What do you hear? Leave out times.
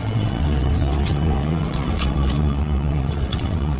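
A bird chirping.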